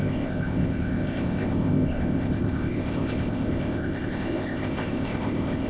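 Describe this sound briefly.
CSX double-stack intermodal well cars rolling past at steady speed, a loud continuous run of steel wheels on rail with a steady low hum.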